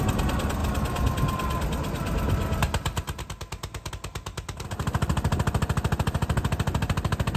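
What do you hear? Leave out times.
Small vintage tractor's engine chugging under way with a rapid, even knocking beat, heard from a seat on the tractor itself.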